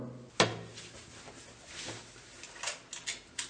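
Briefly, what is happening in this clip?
Ceramic toilet tank lid set back onto the cistern.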